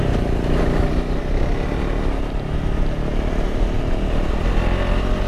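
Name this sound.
motorcycle engine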